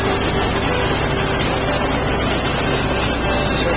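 Boat motor running slowly: a steady low rumble under a wash of noise.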